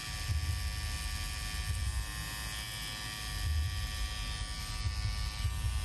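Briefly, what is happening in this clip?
Pen-style rotary tattoo machine running while needling skin: a steady electric buzz with fine high tones, over a fluctuating low rumble.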